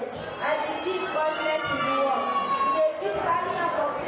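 A child's voice over a microphone, high-pitched, with some syllables drawn out.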